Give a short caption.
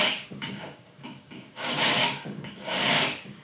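Hand file rasping across the edge of a steel reciprocating-saw blade held in a clamp, cutting the bevel of a knife blade.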